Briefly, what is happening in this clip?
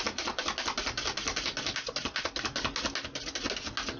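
A deck of oracle cards being shuffled by hand.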